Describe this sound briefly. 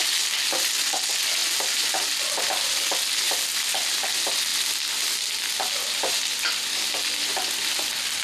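Sliced onions frying in hot oil in a nonstick pan: a loud, steady sizzle with a spatula repeatedly scraping and stirring against the pan.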